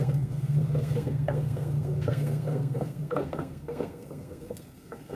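Wooden spatula stirring and scraping goat spleen frying with chilli powder in the bottom of a pressure cooker, in quick irregular strokes. A steady low hum underneath stops about three seconds in.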